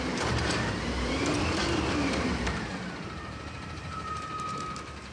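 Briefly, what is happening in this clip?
Front-loader garbage truck, a Peterbilt 320 with an Amrep loader, revving its engine to drive the hydraulics as the forks lift a dumpster up over the cab.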